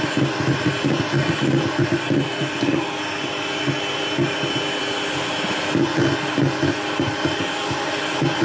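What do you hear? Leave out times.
Electric hand mixer running steadily, its beaters whipping a foamy egg batter, with irregular clattering all through.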